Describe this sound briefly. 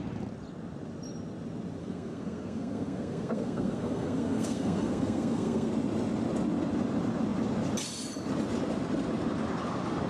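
Swiss SBB electric trains rolling through a station: a steady noise of wheels on rails throughout.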